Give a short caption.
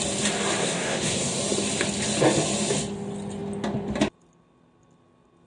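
Kitchen tap running steadily into a stainless steel sink, with a few sharp knocks from items handled in the sink.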